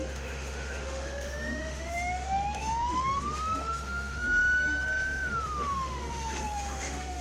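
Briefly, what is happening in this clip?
Siren wailing slowly.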